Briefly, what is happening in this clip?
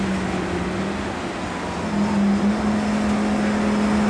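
Volvo 850 BTCC race car's five-cylinder engine at high revs, heard from inside the cabin, holding a steady note.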